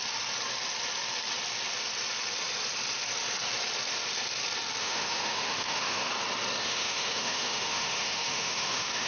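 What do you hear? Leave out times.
1968 Kenmore 900 series washing machine running: a steady mechanical sound of its motor and transmission.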